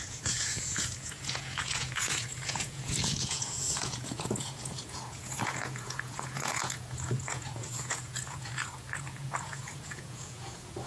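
Small dog chewing and gnawing a dry chew treat: faint, irregular crunches and bites, with the loudest cluster of crunches about seven seconds in.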